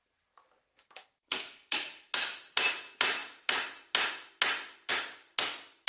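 Hammer blows on a steel pipe driven down through a Honda Today scooter's steering head pipe, knocking out the lower steering-bearing ball race. About a dozen even blows, a little over two a second, start about one and a half seconds in, and each one rings briefly.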